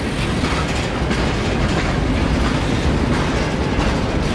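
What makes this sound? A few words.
freight train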